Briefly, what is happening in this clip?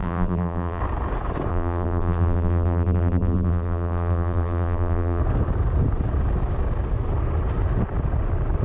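Wind buffeting the microphone.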